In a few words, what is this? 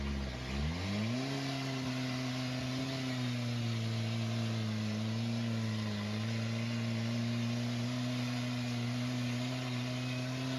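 buggy engine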